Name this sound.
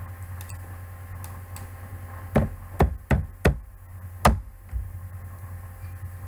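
mouse clicks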